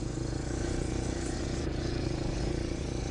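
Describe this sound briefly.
Four-wheeler (ATV) engine running under way, its pitch rising and falling as the throttle changes.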